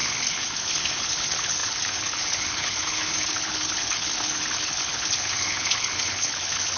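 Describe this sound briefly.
Steady rain pattering, with many fine drop ticks.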